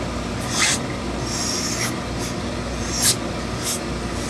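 Hose-fed tailor's steam iron pressing a suit sleeve: several short hisses of steam, the longest about one and a half seconds in, as the iron is pushed and rubbed over the cloth.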